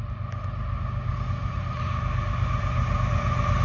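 Diesel freight locomotives approaching, their engines a steady low rumble that grows slowly louder.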